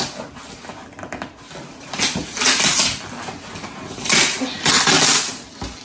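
Brown packing tape being peeled and ripped off a cardboard box in several short rips, the loudest just under four and a half seconds in, with small taps and scrapes of the cardboard in between.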